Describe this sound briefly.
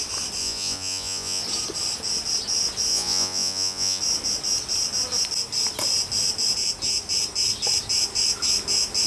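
Insects chirring in the garden.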